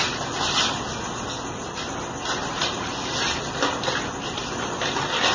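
Plastic sachet of instant coffee crinkling as it is squeezed and shaken out into a mixing bowl, in short, irregular crackles.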